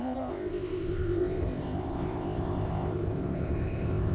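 2023 BMW M1000RR's inline-four engine with a full titanium exhaust (Akrapovic headers, SC Project slip-on) pulling under acceleration, its pitch climbing steadily and dropping sharply twice as it shifts up a gear.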